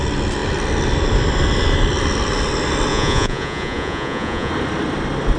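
Farm tractor's diesel engine running steadily as it tows a loaded trailer past close by. The engine noise eases somewhat about three and a half seconds in and drops off abruptly just before the end.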